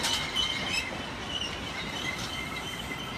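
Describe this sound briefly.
Metra stainless-steel bilevel commuter cars passing at speed.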